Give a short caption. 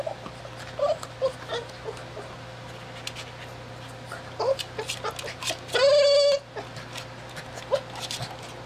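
Boston Terrier whimpering in many short, high squeaks while working at a ball toy he can't get into.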